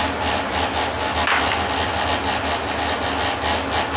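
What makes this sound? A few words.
dragster engine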